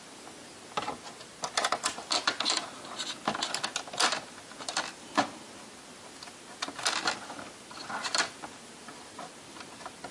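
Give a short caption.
Irregular small clicks, taps and scrapes of plastic and metal laptop parts being handled with a small tool and fingers while cables are freed and the speaker and metal bracket are worked loose.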